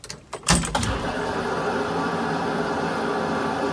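A few small clicks and a sharp knock of the ignition key being worked, then a steady whir starts just under a second in as the truck's electrics come on at key-on.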